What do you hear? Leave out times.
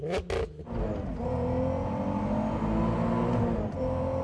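Volkswagen Mk4 R32's VR6 engine revving as the car is driven, its pitch rising and falling.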